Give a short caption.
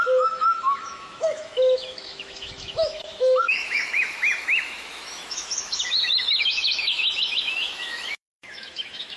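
Mixed wild birdsong: fast high trills and chirps alternating with series of short, lower whistled notes.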